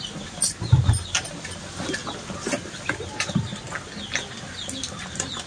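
Chickens clucking, with many short sharp ticks and a louder low thump about half a second in.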